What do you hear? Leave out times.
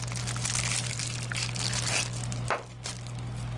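Clear plastic parts bag crinkling and rustling as gloved hands handle it and work the galvanized pipe coupling inside.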